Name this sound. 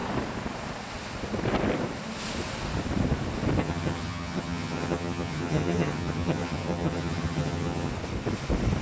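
wind and waves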